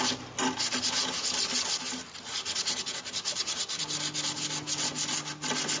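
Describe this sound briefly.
Hand-rubbing rust off a tubular iron chair frame with an abrasive: rapid scratchy back-and-forth strokes in several runs, with short pauses between them.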